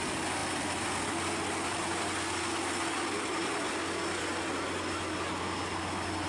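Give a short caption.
Heavy diesel trucks running in traffic, a steady low engine drone.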